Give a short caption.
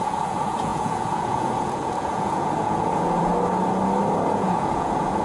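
Steady road and engine noise inside a moving Ford police vehicle's cabin, picked up by a chest-worn body camera.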